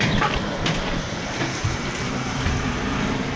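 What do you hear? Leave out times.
A person chewing a raw, underripe black Cayman chili pepper close to the microphone.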